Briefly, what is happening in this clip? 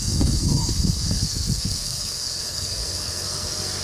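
Motor vehicles passing slowly along a road, their engines running, over a steady high drone of insects.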